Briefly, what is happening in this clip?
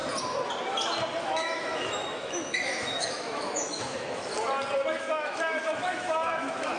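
Basketball bouncing on a hardwood gym floor during play, heard amid the talk and calls of players and spectators, echoing in a large gym.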